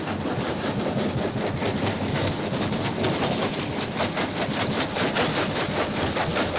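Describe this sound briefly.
Mobile rubble crusher running with a steady low engine hum.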